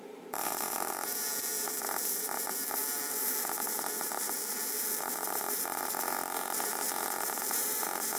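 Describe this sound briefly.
AC TIG welding arc on aluminum from an Everlast PowerPro 205Si: a steady buzzing hum with crackle.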